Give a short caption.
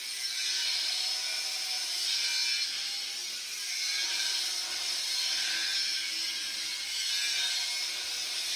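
Angle grinder with a thin cut-off wheel cutting through the steel rail of a Chevrolet S10 frame: a steady high grinding hiss over the motor's whine.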